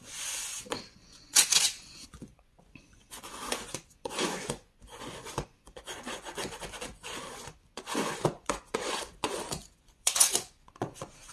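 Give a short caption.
Cardboard and paper being handled: hands rub and press a glued kraft card strip down onto a cardboard box so it sticks, in irregular scraping, rustling strokes.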